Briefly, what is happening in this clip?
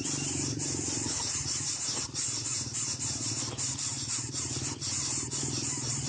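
Greater coucal nestlings begging in the nest as the adult feeds them: a steady, high, hissing squeal that flickers rapidly, over a low steady hum.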